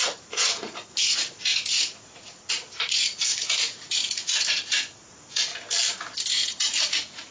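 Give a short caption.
Hand socket ratchet clicking in short, irregular spells, with metal tool clinks, as bolts are backed out around the intake manifold of a 454 big-block Chevy V8.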